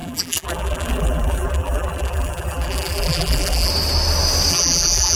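Passenger train moving, heard from inside the carriage: a steady low rumble with running noise. About three seconds in a high-pitched squeal comes in, which cuts off suddenly near the end.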